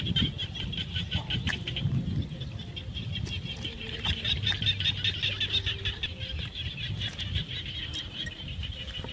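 Frogs calling in a chorus from the rice paddy: a steady, fast-pulsing trill, with a low rumble underneath and a few faint clicks.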